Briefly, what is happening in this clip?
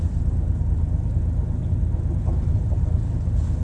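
Sailboat's auxiliary engine running steadily in reverse gear, a low even hum.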